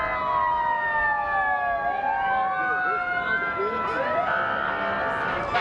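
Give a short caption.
Police car sirens from sheriff's patrol vehicles at the head of a parade, several wails overlapping, each tone sliding up and down.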